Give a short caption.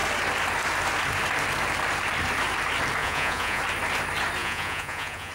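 Audience applauding.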